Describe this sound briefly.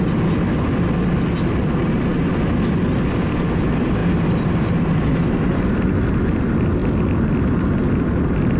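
Steady drone of a car driving along a highway: engine and tyre noise at cruising speed.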